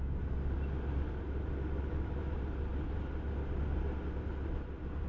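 Kawasaki Ninja ZX-10R's inline-four engine running steadily at low riding speed, under a steady rush of wind and road noise.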